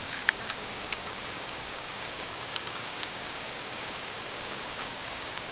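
Steady background hiss with a few short, sharp crunches as someone bites and chews a crispy fried pakora, the loudest about half a second in.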